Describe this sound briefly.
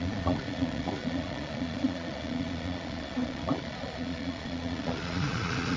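Bambu Lab 3D printer running.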